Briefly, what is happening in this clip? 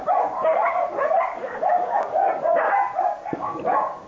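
Many dogs barking together, the barks overlapping almost without a break.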